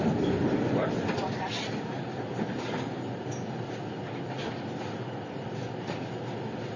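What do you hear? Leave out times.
Siemens VAL 208 NG metro train standing in a tunnel, its onboard equipment giving a steady running noise that swells a couple of times.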